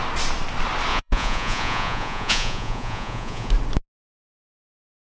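Steady workshop room noise with a low hum and a few faint knocks, broken by a brief dropout about half a second in, then cutting out to dead silence about three and a half seconds in.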